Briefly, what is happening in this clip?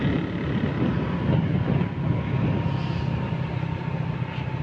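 Engine and road noise of a motor vehicle driving along a road.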